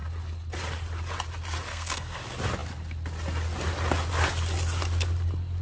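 Irregular rustling and crackling with many sharp snaps, like material being crumpled or torn, over a steady low hum.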